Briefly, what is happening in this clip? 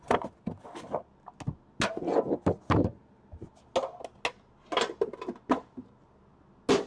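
Trading-card boxes handled on a tabletop: an irregular run of knocks, taps and short scrapes as the boxes are slid, set down and picked up.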